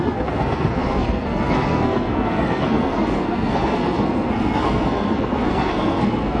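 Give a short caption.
Freight train of container wagons hauled by a JR Freight EH500 electric locomotive, running past at speed close by. It makes a steady rushing rumble with a regular clickety-clack of wheels over rail joints.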